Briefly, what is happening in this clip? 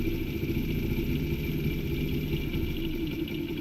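Honda Gorilla's small single-cylinder four-stroke engine idling while its carburetor's adjusting screw is turned with a screwdriver.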